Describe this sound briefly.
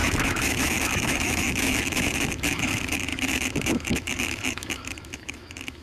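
Wind rushing over the microphone along with tyre and drivetrain noise from a bicycle rolling fast over a rough trail, with scattered clicks and knocks.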